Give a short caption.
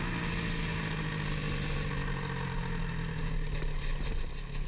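Modified Honda ATC70 three-wheeler's 125cc single-cylinder four-stroke pit-bike engine running while riding.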